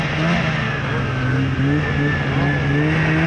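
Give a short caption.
Snowmobile engine, the Ski-Doo Summit's turbocharged two-stroke 850, under hard throttle.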